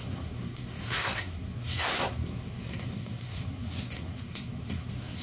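Paper and packaging being handled: two brief rustling swishes about a second and a half and two seconds in, with a few light ticks and taps, over a faint low steady hum.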